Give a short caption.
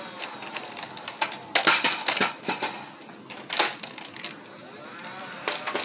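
Nerf Modulus Regulator flywheel blaster fired in short bursts: the flywheels whir up and wind down between volleys, with rapid clicks as the darts are pushed through.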